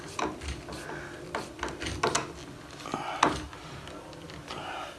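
Screwdriver turning a bolt into a bed frame joint: scattered light clicks and knocks of the tool, bolt and frame, with a louder knock near the end.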